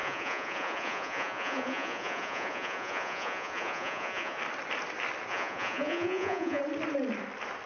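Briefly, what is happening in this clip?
A large audience applauding steadily as the cast takes its curtain call.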